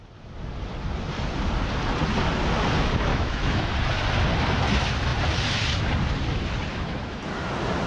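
Sea waves breaking and washing over low rocks at the shoreline, fading in at the start. Wind buffets the microphone, with a stronger gust near the end.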